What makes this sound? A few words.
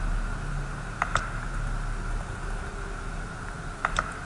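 computer mouse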